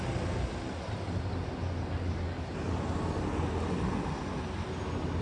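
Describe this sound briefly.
Street traffic.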